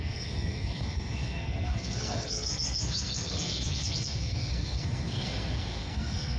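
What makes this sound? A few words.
bird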